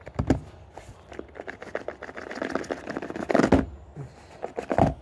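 Cardboard smartphone box being opened by hand: a few light taps, then a couple of seconds of cardboard scraping and sliding as the lid comes off, ending in a sharp knock, with another knock near the end.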